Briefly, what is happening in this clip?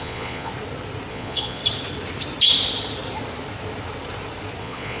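Baby macaque giving short high-pitched squeaks.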